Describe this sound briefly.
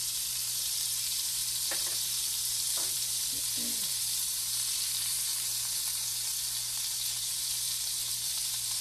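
Butter and pancake batter sizzling in a hot nonstick frying pan.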